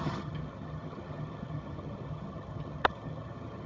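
A single sharp click of a putter striking a golf ball about three seconds in, over a faint steady outdoor background.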